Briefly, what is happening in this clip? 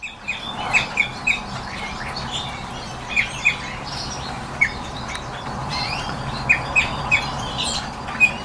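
Small caged songbirds chirping: many short, sharp, high calls at an uneven pace, sometimes several in quick succession, over a steady background hum.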